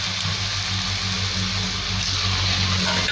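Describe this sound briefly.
Strips of rice-flour murukku dough deep-frying in hot oil in an iron wok, a steady bubbling sizzle.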